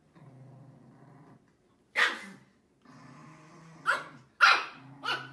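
Small dog growling low and steadily, broken by four sharp barks during play with another small dog.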